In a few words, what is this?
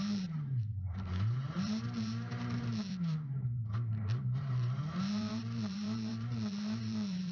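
car engine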